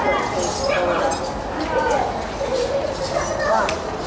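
Indistinct voices of other people in a crowded store, some rising and falling in pitch.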